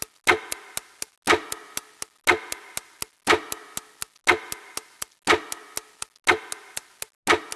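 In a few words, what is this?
clock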